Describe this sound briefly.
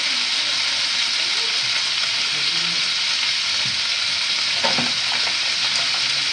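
Pieces of liver sizzling steadily in a frying pan.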